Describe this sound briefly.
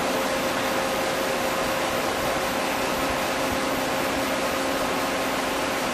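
Model RM-1 friction stir welding machine running through a steel butt weld.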